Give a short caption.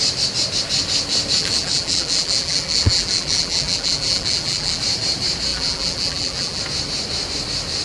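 Cicadas chirring in a steady, finely pulsing high-pitched drone from the trees below.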